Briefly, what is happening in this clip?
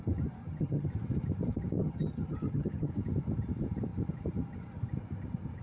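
Low, uneven rumble inside a slow-moving car's cabin in heavy traffic, with muffled voices mixed in.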